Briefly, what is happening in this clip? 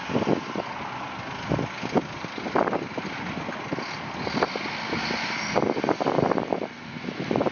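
Dump truck engine running with its bed tipped up, while the load of soil and rocks slides out with irregular clattering knocks and thuds.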